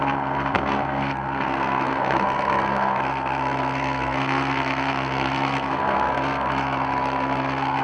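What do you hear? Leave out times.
Arrow Shark RC boat's motor running steadily at one constant pitch, heard close up from on board, over the rushing hiss of water along the hull.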